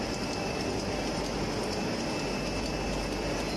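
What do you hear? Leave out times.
Sanitary pad making machine running.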